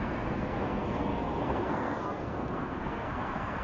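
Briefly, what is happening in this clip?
Steady road traffic noise from cars and a bus passing close by.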